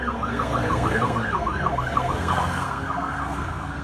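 Police squad car siren on a fast yelp, its pitch sweeping up and down about three times a second, over passing traffic noise.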